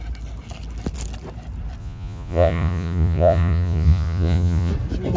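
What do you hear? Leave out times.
A Staffordshire bull terrier puppy panting, with scattered light clicks from its claws and harness on a concrete path.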